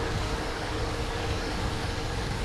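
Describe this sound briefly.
Versatile 365 tractor pulling a Salford disk ripper through corn stalks: the engine working under load with a steady low rumble, mixed with the dense rustle and rattle of the ripper's discs and shanks cutting through the residue and soil.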